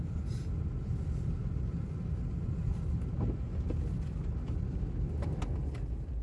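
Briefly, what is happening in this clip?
Steady low road and engine rumble heard inside a car's cabin while driving on snowy, slushy streets.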